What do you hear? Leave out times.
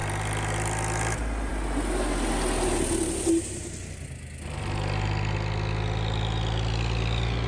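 Eicher 485 tractor's diesel engine running steadily, its sound changing abruptly between sections.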